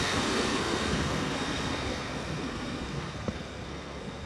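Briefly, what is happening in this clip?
Red SBB electric locomotive moving along the platform track.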